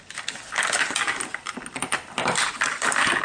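Hands opening a Mighty Beanz toy pack: the plastic packaging and a foil-paper wrapper crinkling and rustling, with irregular light plastic clicks, busiest in the second half.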